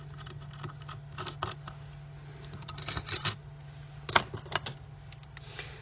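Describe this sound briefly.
Irregular small metallic clicks and taps from tweezers, screws and parts being handled on an opened hard disk drive, a few in quick clusters, over a steady low hum.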